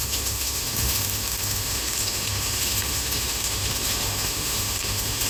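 Onions and garlic frying in oil in an aluminium pressure cooker: a steady sizzle with fine crackling, over a low steady hum.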